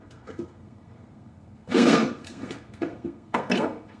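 Hand tools and fixture parts handled on a wooden table: a few light clicks, then one loud knock about two seconds in and a quick couple more near the end.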